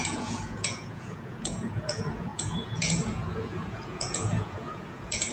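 Computer mouse clicks: about a dozen short, irregular clicks, some in quick pairs.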